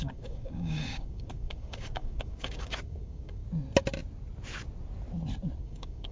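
Hands working a cord through a homemade scissors-and-stick bird trap: light rustling, with many small clicks and taps. A few brief low vocal sounds come through at intervals.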